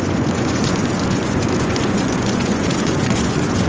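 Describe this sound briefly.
Continuous rushing, rumbling noise with scattered crackles, heard at sea by a burning fishing boat.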